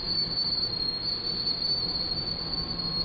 三義火車站, Sanyi Township - At the station platform
At the station platform, Train arrives and leaves